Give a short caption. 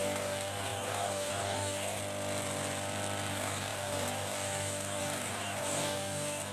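Backpack brush cutter engine running steadily at cutting speed while the trimmer head mows wet grass.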